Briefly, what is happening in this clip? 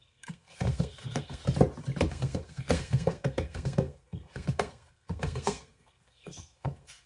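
A spoon stirring horchata in a plastic pitcher, knocking and clicking rapidly against the pitcher's sides as the liquid swirls.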